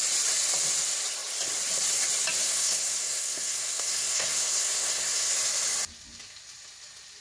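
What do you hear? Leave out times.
Food sizzling in hot oil in a pan while being stirred, a steady frying hiss with small scraping clicks.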